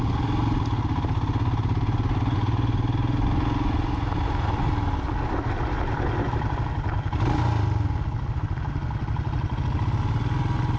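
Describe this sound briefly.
Royal Enfield motorcycle's engine running at low road speed over gravel, its pitch rising and falling a few times as the throttle opens and closes, with wind and tyre-on-gravel noise.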